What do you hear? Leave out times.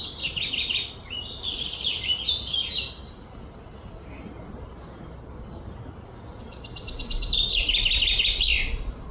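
Birds singing.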